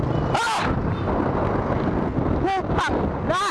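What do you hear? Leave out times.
Heavy, continuous wind buffeting on a bicycle-mounted camera's microphone during a ride in traffic, mixed with passing motor vehicle noise.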